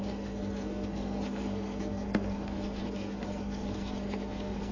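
A hand squishing and mixing mashed boiled potato with seasoning and chopped celery in a plastic bowl, faint under a steady low hum, with one light knock about two seconds in.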